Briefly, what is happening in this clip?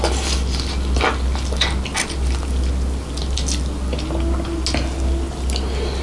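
A person biting into and chewing a piece of sauce-coated devil chicken close to the microphone: wet chewing and mouth smacks with many scattered sharp clicks.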